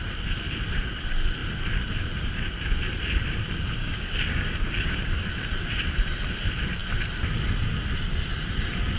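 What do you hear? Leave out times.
Wind buffeting the microphone on a moving mountain bike.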